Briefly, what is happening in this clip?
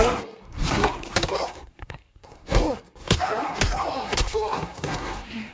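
Hand-to-hand fight: a rapid series of hits and thuds, with grunts and cries of effort between the blows.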